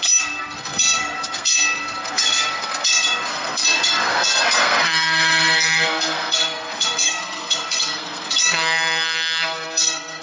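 A Leslie Tyfon A-200 air horn on a Western Pacific F7A locomotive sounds two blasts, one about five seconds in and a longer one about eight and a half seconds in. Behind them a bell rings steadily, about once every three-quarters of a second.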